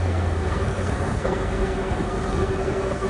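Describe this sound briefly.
Manx Electric Railway electric tram running along the track, heard from on board.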